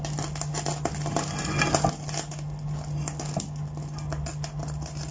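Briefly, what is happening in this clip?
Cooking oil sizzling and crackling with many small pops in a preheated nonstick frying pan, just after being poured in. A steady low hum runs underneath.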